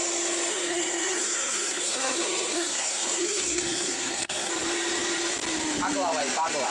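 ORPAT blender (mixer grinder) motor running at a steady, high pitch, then switched off and winding down with a falling pitch about five and a half seconds in. A man's voice starts near the end.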